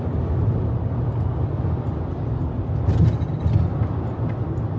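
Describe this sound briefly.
Steady engine and road noise inside the cabin of a 2002 camper van cruising at freeway speed.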